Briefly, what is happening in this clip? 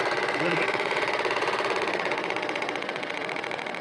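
Pullmax reciprocating sheet-metal machine running steadily while a short steel strip is fed through its gutter-forming tool to press a gutter profile.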